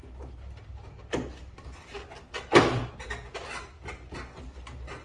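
Hand-handling knocks and clunks of plastic and metal as a stuck part at a Nissan Pathfinder's front fender and headlight corner is wiggled loose. There is a small knock about a second in and a sharper, louder clunk near the middle, over a low steady hum.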